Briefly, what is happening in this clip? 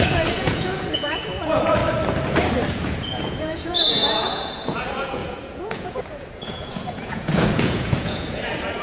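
Futsal game sounds in a large gym: the ball thudding off feet and the hardwood floor, short high sneaker squeaks, and players and spectators shouting, with the hall's echo.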